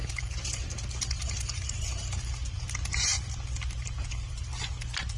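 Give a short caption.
Groundhog with no teeth gumming finely chopped salad from a bowl.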